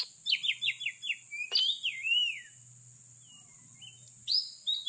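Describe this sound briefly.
Oriental magpie-robin (kacer) singing in bursts of rapid, varied chirps and whistles packed with mimicked phrases.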